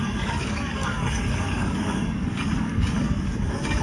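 Steady low outdoor rumble with wind buffeting the microphone, with a few faint ticks.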